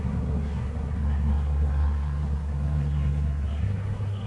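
Steady low hum, like a motor or fan running, with a few faint, short, high bird chirps in the second half.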